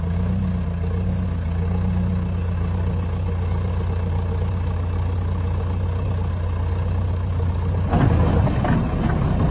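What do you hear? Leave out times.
Heavy engine running at a steady idle, swelling louder several times as if revving under load.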